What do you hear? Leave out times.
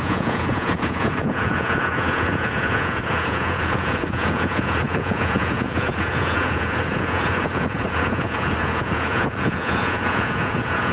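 Steady road noise and wind rush from a moving vehicle travelling at an even speed, heard from inside the vehicle.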